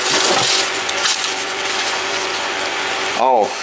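Plastic bags and bubble wrap rustling and crinkling as hands rummage through packed items in a cardboard box, with a few light clicks and knocks.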